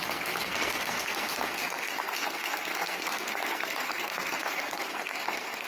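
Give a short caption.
Large audience applauding.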